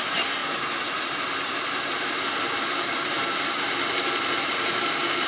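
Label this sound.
drill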